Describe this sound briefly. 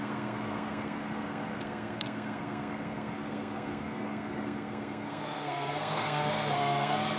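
A steady engine hum.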